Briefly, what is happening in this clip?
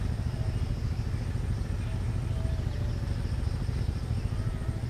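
Outdoor wetland ambience: a steady low rumble, a constant high insect-like hiss with a thin high whine that comes and goes, and a few faint, short whistled bird notes.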